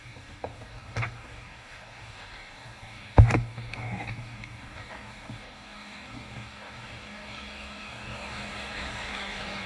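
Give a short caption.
Traffic crossing an intersection, muffled as heard through a sealed action-camera housing.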